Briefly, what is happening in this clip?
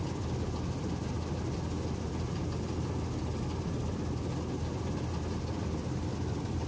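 International Harvester 321 combine harvester running steadily under load while cutting wheat: engine and threshing machinery make a loud, even low hum that does not change.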